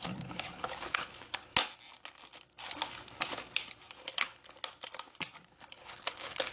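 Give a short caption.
Shopkins blister pack and foil blind bags being crinkled and torn open by hand: a dense run of irregular crackles.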